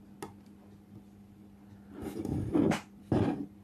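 Plastic parts of a mechanical speedometer's odometer being handled: one short sharp click about half a second in, then two louder stretches of rubbing and scraping in the second half as the fingers work the number wheels and cogs.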